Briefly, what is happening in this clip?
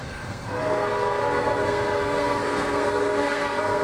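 Norfolk Southern GE C40-9W diesel locomotive sounding its multi-note air horn in long blasts.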